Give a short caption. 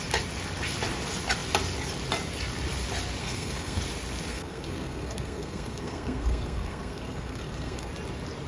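Chopped vegetables sizzling in hot oil in a steel wok.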